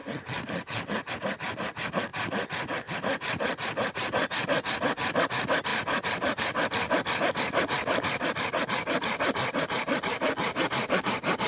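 Folding pruning saw cutting through a wooden pole in steady, rapid back-and-forth strokes, the teeth rasping through the wood until the cut finishes near the end.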